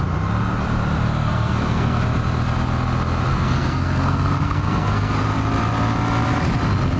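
Triumph T100 Bonneville's parallel-twin engine pulling hard in a roll-on acceleration, its pitch rising slowly and steadily, over road and wind noise.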